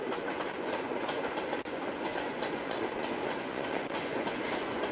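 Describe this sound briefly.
Steam locomotive hauling a short goods train of wagons and a brake van across a stone viaduct: a steady running noise from the train with many small clicks and clanks.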